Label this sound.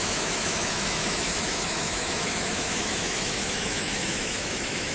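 waterfall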